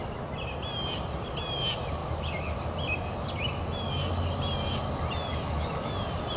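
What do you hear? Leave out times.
Distant locomotive air horn with several notes sounding together: two long blasts.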